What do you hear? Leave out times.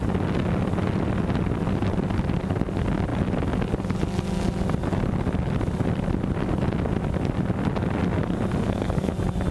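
Camera drone's propellers and motors humming steadily, with heavy wind noise on the microphone for most of the time.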